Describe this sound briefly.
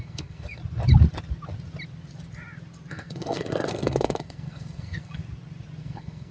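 Short scattered bird chirps over a low rumble.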